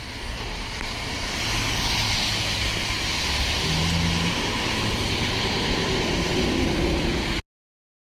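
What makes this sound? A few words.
rain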